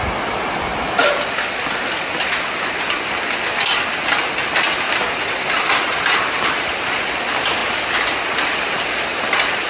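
Rushing river water, then from about one and a half seconds in, footsteps clanking irregularly on the steel mesh deck of a suspension footbridge, with the river rushing below.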